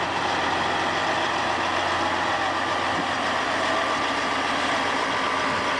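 Semi truck's diesel engine idling as it slowly tows a flatbed parade float past, a steady low rumble.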